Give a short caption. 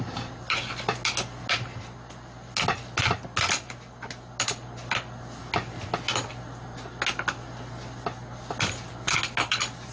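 Irregular metallic clicks and taps of a spanner working the bar nuts and handling the clutch cover of a Husqvarna chainsaw as the cover is removed, over a steady low hum.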